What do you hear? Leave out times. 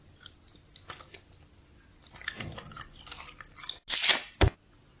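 Close-miked eating: wet chewing and biting, with several loud sharp crunches as a person bites into food.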